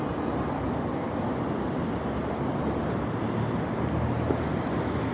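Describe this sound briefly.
Steady rushing noise of riding a bicycle: wind on a small action camera's microphone and tyres rolling over paving.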